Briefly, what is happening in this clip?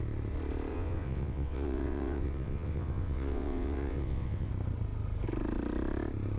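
A 2020 Suzuki DR-Z400SM's single-cylinder four-stroke engine running loud through an aftermarket FMF Powercore 4 exhaust while being ridden.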